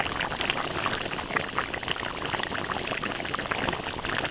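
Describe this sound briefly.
A large iron wok of yak rib stew boiling hard on high heat: thick red broth bubbling and popping densely and without a break.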